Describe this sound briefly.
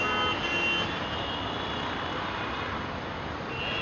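Dense road traffic of cars and motorcycles passing close by, a steady rush of engines and tyres.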